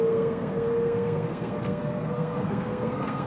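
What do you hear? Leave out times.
Inside a JR West 223 series 5000 subseries electric train: the traction motors whine in several tones that rise slowly in pitch as the train picks up speed, over a growing running rumble.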